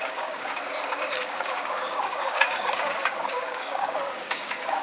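Feral pigeons at close range, cooing and scuffling as they feed, with scattered sharp clicks, played back at double speed.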